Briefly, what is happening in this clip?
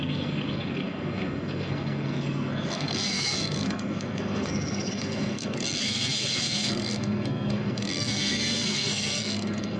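Fishing reel being cranked in three short bursts, its gears whirring, as line is retrieved. A low steady hum runs underneath.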